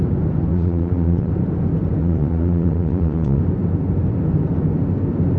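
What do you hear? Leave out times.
Steady cabin noise of an Airbus A320 in flight on its descent: a low rumble and rushing airflow, with a steady whine from its IAE V2527 engines.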